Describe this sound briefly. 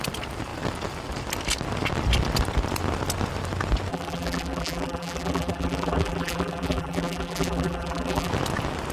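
Steady rain falling on the surface around the camp, with many sharp single drop hits scattered through it.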